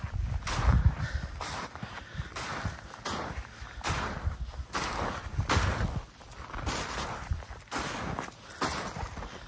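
Footsteps of a person walking through deep snow, a steady step about every two-thirds of a second.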